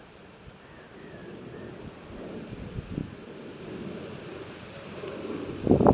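Wind rumbling on the microphone outdoors, a low, even noise that slowly grows louder.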